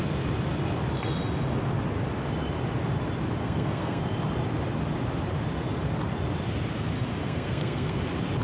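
Steady outdoor city traffic hum, low and even, with a few faint short clicks.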